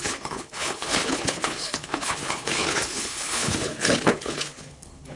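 Rustling of a cardboard box and plastic toy parts being handled, with scattered clicks and knocks, the sharpest about four seconds in.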